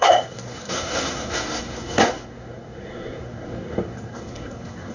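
Clear plastic bag crinkling and rustling in gloved hands, with two sharp crackles, one just after the start and the louder one about two seconds in, and a small tap near the end.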